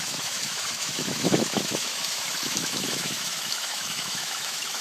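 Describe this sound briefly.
Garden waterfall spilling over stacked stone into a koi pond.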